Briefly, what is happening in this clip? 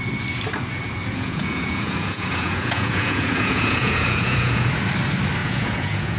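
Steady low rumble of a running vehicle engine.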